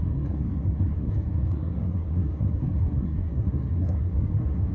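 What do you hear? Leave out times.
Cummins ISL9 diesel engine of a 2010 NABI 40-SFW transit bus, heard from the rear of the passenger cabin, running with a steady low drone.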